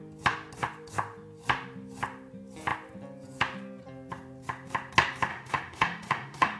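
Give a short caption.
Chef's knife slicing an onion on a wooden cutting board.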